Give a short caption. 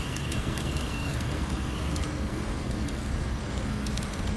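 Bicycle riding through standing floodwater on a paved path.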